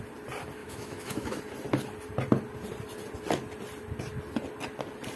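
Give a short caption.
Cardboard shipping box being opened by hand: flaps pulled open and the inner carton handled, with scattered knocks and rustling, scraping cardboard.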